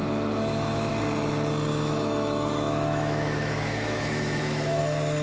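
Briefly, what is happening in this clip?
Reversible plate compactor's engine running steadily at working speed while the plate vibrates across a loose gravel base.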